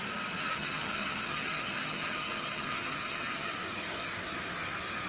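StrikeMaster 24V battery-powered ice auger boring through lake ice: a steady electric motor whine over the grinding of the blades, its pitch easing down slightly as the bit cuts deeper.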